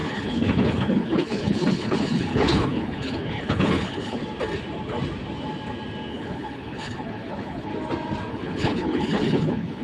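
Express train coaches rolling over points and rail joints, heard from an open coach door: a steady rumble of wheels on track, with loud clattering knocks as the wheels cross the joints, three of them standing out.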